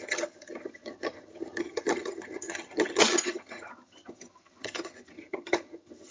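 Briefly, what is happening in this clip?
Hand work on a laser-printer fuser's heater bar and plastic end pieces: irregular rubbing and scraping with scattered small plastic clicks and knocks.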